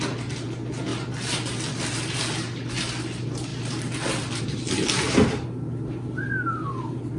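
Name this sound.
blanket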